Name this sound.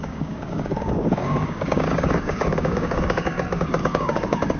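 motorcycle engine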